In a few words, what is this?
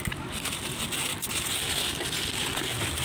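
plastic bag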